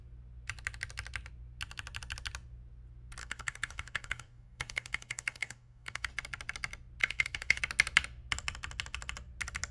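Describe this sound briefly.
Typing on a Ducky One 2 Mini 60% mechanical keyboard with Cherry MX Red linear switches: fast runs of key clacks in bursts, broken by short pauses.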